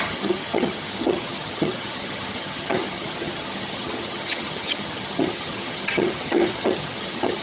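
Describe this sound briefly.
Fork clicking and scraping against a plastic tub while stirring a thick mix of rice flour, flour and water.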